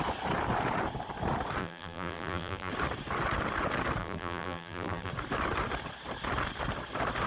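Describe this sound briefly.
Wind buffeting the microphone, filmed out of a moving MEMU electric train, over the train's running noise. It rises and falls in uneven gusts.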